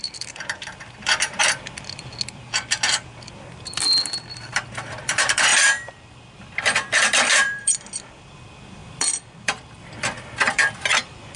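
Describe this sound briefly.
Steel head bolts and a bracket clinking and scraping as they are taken out by hand from the cylinder head of a 10 hp Briggs & Stratton engine. The sound comes as irregular sharp clicks.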